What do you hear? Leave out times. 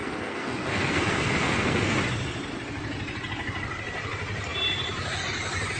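Field sound of flooding.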